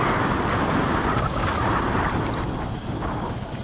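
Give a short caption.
Small motorcycle engine running steadily while riding, with wind noise on the microphone.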